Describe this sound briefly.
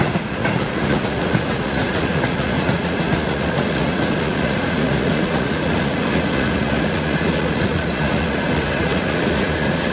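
Long freight train of hopper cars, tank cars and open gondolas rolling past. The wagons make a steady rumble, with wheels clicking over rail joints and a steady high ring above it.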